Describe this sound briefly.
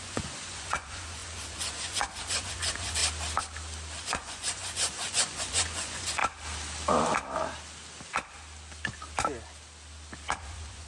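Firewood being split on a chopping stump.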